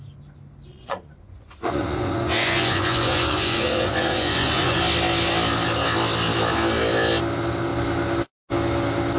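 Sanding drum on a spindle moulder starts about one and a half seconds in and runs steadily with a motor hum. For about five seconds a wooden arch is pressed against the fine sandpaper, adding a rasping hiss as the glued joints are sanded flush. The sound cuts out for a moment near the end.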